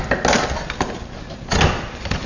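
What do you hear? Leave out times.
A scraper blade scraping grime off a refrigerator's water dispenser hose.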